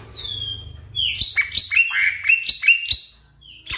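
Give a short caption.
Black-winged myna (jalak putih) singing.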